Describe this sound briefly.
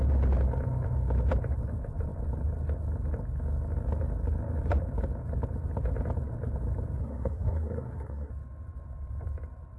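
ATV engine running under way over a bumpy snow trail, a loud low drone with frequent knocks and rattles.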